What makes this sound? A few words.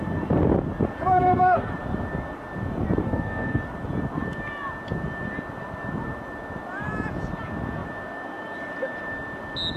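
crowd voices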